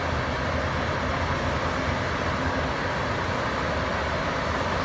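Komatsu crawler bulldozers at work, their diesel engines running steadily under load as the blades push wet dirt: a continuous low drone with an even mechanical hiss over it.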